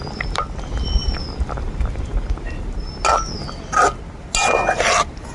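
Spatula scraping and knocking against an aluminium kadai while stirring thick egg and brinjal curry, with several scrapes in the second half. A few short, high chirps of a bird are heard faintly.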